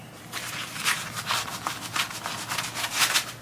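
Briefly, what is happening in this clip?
Worn leather work gloves rustling and rubbing as they are handled and pulled onto the hands, a run of short, irregular scuffs.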